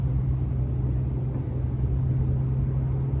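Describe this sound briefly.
Steady low motor hum that holds the same pitch throughout.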